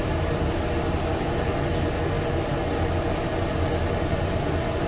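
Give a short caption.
Steady mechanical drone of food-trailer kitchen equipment: an even rushing hiss over a low hum, unchanging throughout.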